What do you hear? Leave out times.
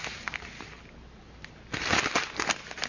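Small plastic bags of diamond-painting drills crinkling as they are handled.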